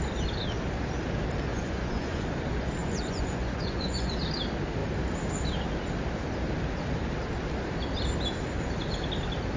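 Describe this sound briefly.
River water flowing past a stony bank, a steady soft rush, with small birds chirping on and off throughout.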